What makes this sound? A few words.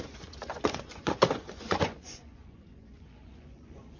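clatter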